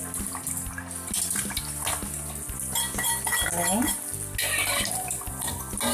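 A metal cooking utensil clinks and scrapes against a frying pan, several sharp knocks about a second apart, as the fried martabak is lifted out of hot oil. The oil sizzles with a steady high hiss underneath.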